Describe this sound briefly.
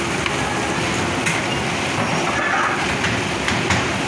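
Shredded chicken cooking in bubbling liquid in a frying pan, stirred with a wooden spatula: a few knocks and scrapes of the spatula against the pan over a steady, noisy rumble.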